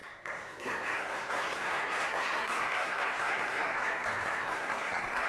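Audience applause breaking out a moment in and quickly building to steady clapping.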